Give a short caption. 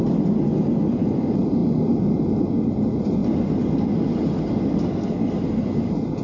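Cabin noise of a Boeing 737-800 rolling out on the runway just after touchdown.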